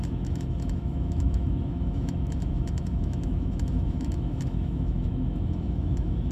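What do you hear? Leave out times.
Inside a GO Transit coach on the highway: a steady low engine and road rumble with a constant hum, and light, frequent clicks and rattles from the cabin fittings.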